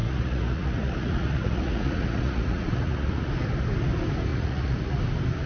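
Steady low rumble of street traffic, mostly motorbikes running and passing on a busy road.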